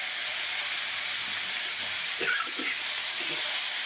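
Chipotle-marinated chicken thighs sizzling steadily in oil in a ridged grill pan, with a couple of brief knocks around two and a half seconds in as tongs turn a thigh.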